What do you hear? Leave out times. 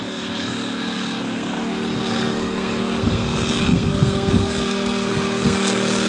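Moki 150 cc five-cylinder radial engine of a large radio-controlled TBM Avenger model running steadily in flight, growing louder as the plane comes closer.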